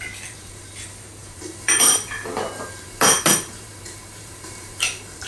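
Eggs being cracked on the rim of a glass measuring jug and dropped into the liquid inside: two sharp taps about one and a half and three seconds in, and a lighter one near the end.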